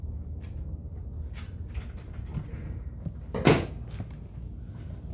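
A few faint clicks and one louder, short knock about two-thirds of the way in, over a low steady hum: kitchen utensils or containers being handled on a work surface.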